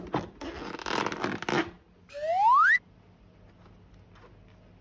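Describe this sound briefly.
Sticky crackling and clicking of slime being squeezed and worked, in dense runs.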